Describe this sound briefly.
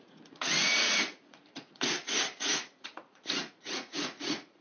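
Cordless drill driving a screw into a plastic toolbox.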